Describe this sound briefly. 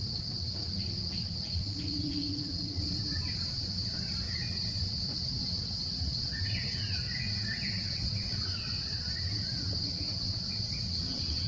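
Steady high-pitched insect drone, with scattered short chirps and calls over it.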